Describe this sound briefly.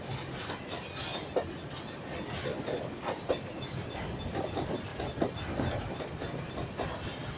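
Long freight train of empty grain hopper wagons rolling past close by, steel wheels clattering on the rails. It gets louder and sharper.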